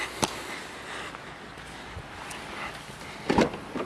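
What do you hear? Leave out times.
Handling noise, clothing rustle and knocks as a person climbs out of one new car's back seat and into another's.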